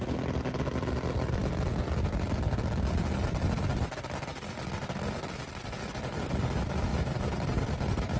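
Top Fuel nitro drag motorcycle engines running loud and rough at the starting line. About halfway through, the deep low rumble drops away while the harsher, higher noise carries on.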